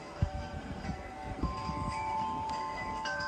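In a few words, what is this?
wind chime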